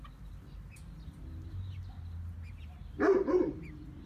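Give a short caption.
Animal calls.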